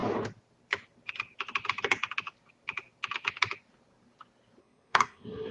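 Typing on a computer keyboard: two runs of quick key clicks, with a short rush of noise at the start and a sharper click followed by a brief rush near the end.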